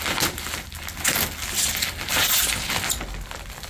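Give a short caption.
Plastic wrapping crinkling and tearing as it is pulled at and handled.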